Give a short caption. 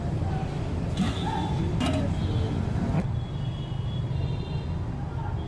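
Stainless-steel serving spoons, ladles and a steel lid clinking and knocking against steel pots while food is served.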